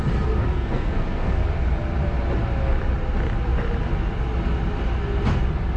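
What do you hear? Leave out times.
Sanyo Electric Railway 6000 series electric train running along the track, heard from the cab: a steady rumble of wheels on rail with irregular sharp clacks over joints and points, and a couple of faint tones gliding in pitch from the traction equipment.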